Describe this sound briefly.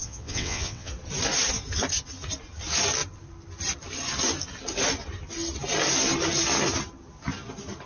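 Deflated vinyl inflatable being pulled from its bag and unrolled on asphalt: rustling, crinkling and scraping of the fabric with many small knocks from handling.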